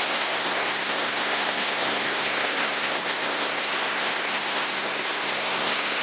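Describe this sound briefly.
Small waterfall spilling down a rock face: a steady rush and splash of falling water.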